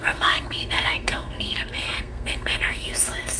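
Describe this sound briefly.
A woman whispering several short phrases close to the microphone, over a faint low room hum.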